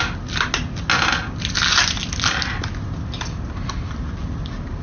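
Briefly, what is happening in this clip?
Crinkling and crackling of the wrapping layer being peeled by hand off an L.O.L. Surprise! Confetti Pop toy ball.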